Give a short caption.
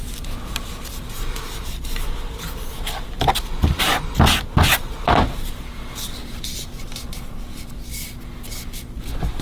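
Newspaper rustling and crinkling as it is rolled and handled by hand.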